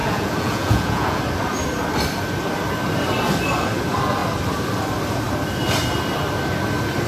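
Steady eating-hall din: a constant ventilation-fan hum with a thin high whine, faint indistinct chatter, a thump about a second in and a couple of sharp clicks around two and six seconds.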